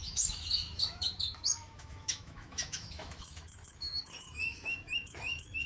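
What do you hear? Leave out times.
Caged konin (a small sunbird) giving quick high chirps and twitters.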